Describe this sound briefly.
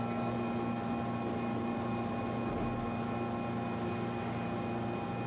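Toyoda GL6 CNC cylindrical grinding cell running.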